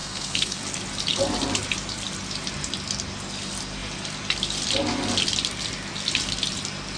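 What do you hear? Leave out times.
Handheld shower head spraying water over a dog's coat, running steadily with constant spattering and splashing into the bathtub.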